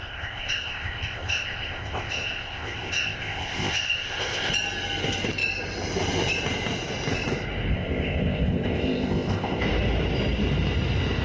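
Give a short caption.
Grade-crossing warning bell ringing in a steady, even rhythm as an MBTA commuter train approaches, its sound swelling louder.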